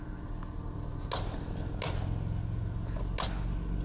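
Three sharp, brief knocks, unevenly spaced about a second apart, over a low steady hum.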